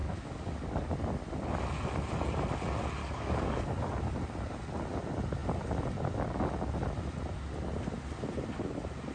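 Heking amphibious excavator's diesel engine running steadily with its hydraulics working as the bucket digs wet mud, with wind buffeting the microphone. About two seconds in, a higher hiss joins for a couple of seconds.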